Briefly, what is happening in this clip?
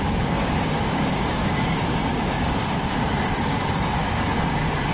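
Steady, loud jet engine noise of carrier-deck fighters running, with a high, steady turbine whine.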